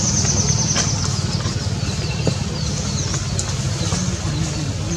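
A small engine running steadily, a low pulsing rumble, with bird chirps above it and a high rapid trill that stops about a second in.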